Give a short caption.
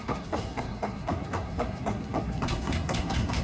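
Mahindra tractor's diesel engine running at a slow, knocking beat.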